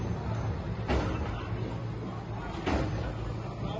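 Diesel engines of backhoe loaders running with a steady low drone, with a short clank or knock about a second in and another near three seconds. Crowd voices murmur underneath.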